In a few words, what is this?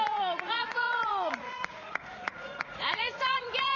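clapping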